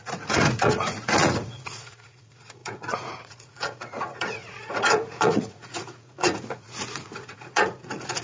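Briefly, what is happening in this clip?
Gloved hands working the wiring on a furnace control board: irregular clicks, taps and rustling from plastic harness connectors and wires being pulled and moved. A faint steady low hum runs underneath.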